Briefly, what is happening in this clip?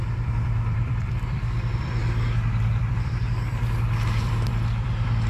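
Turbocharged diesel engine of a loaded Isuzu Rocky 195 six-wheel truck running steadily under load as it pulls a sugarcane load across a field, a low drone that grows slightly louder as the truck approaches.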